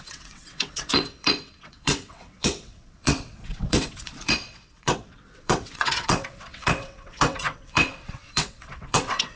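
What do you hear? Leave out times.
Metal being struck with a hammer in a workshop.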